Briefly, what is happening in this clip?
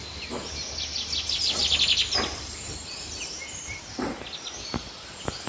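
Birds chirping.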